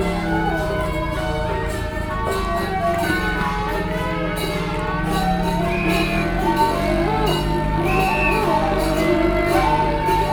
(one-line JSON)
{"title": "壯圍鄉復興村, Yilan County - Funeral", "date": "2014-07-22 10:03:00", "description": "Funeral, Traffic Sound, At the roadside\nSony PCM D50+ Soundman OKM II", "latitude": "24.74", "longitude": "121.82", "altitude": "5", "timezone": "Asia/Taipei"}